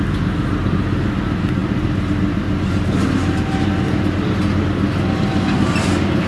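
Diesel train running, its engine giving a steady low drone over the noise of the ride.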